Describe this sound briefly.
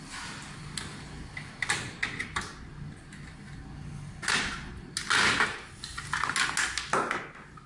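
Handling noise while a hard drive is fitted into a metal recorder case and the case is turned over: scattered clicks and knocks of metal and plastic.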